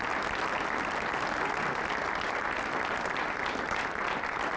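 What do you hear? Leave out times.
Audience applauding.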